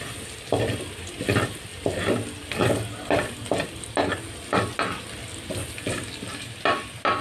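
Spatula scraping and knocking against a wok, about twice a second, as it stirs minced garlic. Under the strokes, the garlic sizzles steadily in hot oil as it sautés.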